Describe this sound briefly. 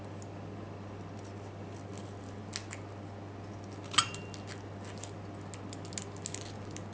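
Metal fork clinking and scraping against a glass saucer as it cuts into a cupcake: scattered sharp clicks, the loudest.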